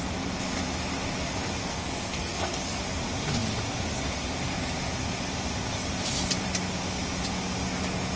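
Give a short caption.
Cabin noise of a Bombardier CRJ900 taxiing: a steady hum and rumble from its rear-mounted turbofan engines at low taxi power, with a steady low drone.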